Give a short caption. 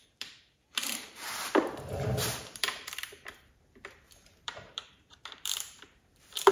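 Hand ratchet clicking in short runs of quick clicks with pauses between, as the timing cover bolts are given a final tightening by hand.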